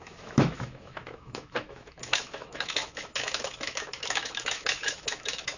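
A loose object rattling inside the plastic housing of an Optoma HD20 DLP projector as the unit is shaken and tilted. One knock comes about half a second in, then fast, irregular clicking from about two seconds in.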